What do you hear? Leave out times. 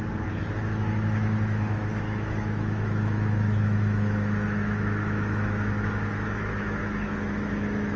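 A steady low hum with a fainter overtone over a constant hiss.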